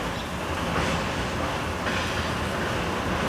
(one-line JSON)
{"title": "Rue Philippe de Girard, Paris, France - Rails de la gare de l'est", "date": "2021-04-03 13:52:00", "description": "Voici un enregistrement d'un train passant sous les rails de la gare de l'Est, le son est réverbé par la voute de la place Jan Karski", "latitude": "48.88", "longitude": "2.36", "altitude": "54", "timezone": "Europe/Paris"}